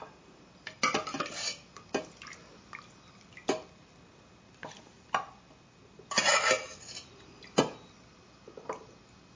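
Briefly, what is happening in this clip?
A metal spoon clinking and scraping against a stainless steel Hawkins pressure cooker and a ceramic bowl as pieces of lamb curry are served out. The clinks come one by one.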